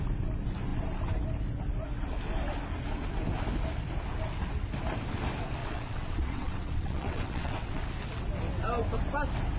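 Wind buffeting the microphone over sea water washing against a rocky shoreline, a steady rushing noise with a heavy low rumble.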